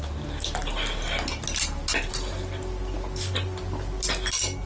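A few light clinks and taps of a drinking glass and tableware as the glass is handled and drunk from. The loudest taps come about four and a half seconds in.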